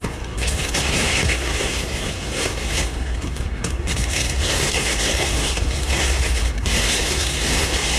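Rustling and crinkling of clothing being handled and pulled on over the body, with a few light knocks and bumps.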